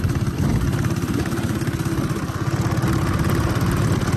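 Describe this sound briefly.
Small mini bike engines running close by as the bikes ride along the street, with a fast, even pulse to the sound.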